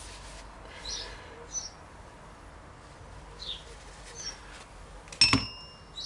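A steel gearbox shaft set down on the workbench about five and a half seconds in: a single sharp metallic clink that rings briefly. Birds chirp faintly several times in the background.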